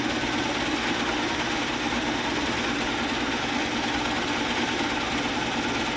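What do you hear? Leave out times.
Movie projector running steadily, its motor and film transport making a continuous mechanical sound.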